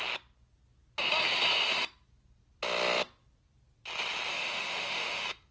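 Shortwave reception from a Sony XR-F5100 car stereo as it is tuned across the band. There are four bursts of hissing static and garbled station sound, each under about a second and a half, and each cut off by a silent muting gap; a short steady tone sounds in the third burst.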